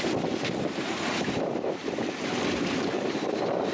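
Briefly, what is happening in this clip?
Storm wind of around 47 knots gusting over a moored sailing yacht and buffeting the microphone, with rough water sloshing against the stone quay wall.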